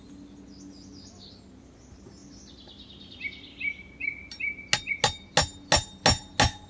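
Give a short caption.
Small birds calling in short chirps, a few with a downward slide, over a low steady hum.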